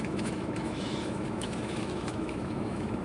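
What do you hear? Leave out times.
Steady low hum in a car cabin.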